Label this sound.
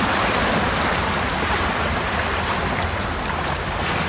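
lake waves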